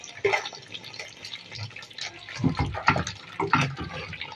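A pot of matoke in a thick tomato-and-peanut sauce simmering on the stove, its sauce bubbling with short, irregular pops.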